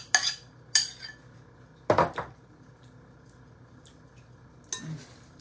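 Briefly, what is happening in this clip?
Spoon and dishes clinking against a glass mixing bowl as food is added and mixed.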